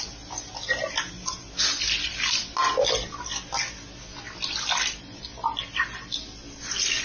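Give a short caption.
Water poured by the cupful into a clay pot of chicken curry, in repeated short pours that splash into the liquid.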